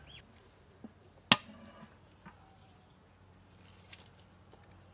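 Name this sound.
outdoor ambience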